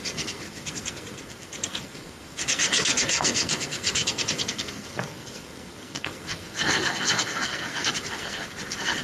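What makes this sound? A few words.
coloured pencil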